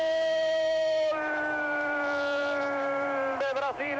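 Football commentator's long drawn-out 'gooool' cry on one held note that sinks slowly in pitch, with a quick break for breath about a second in; ordinary commentary starts again just before the end.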